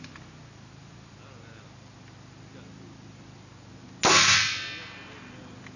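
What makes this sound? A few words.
rifle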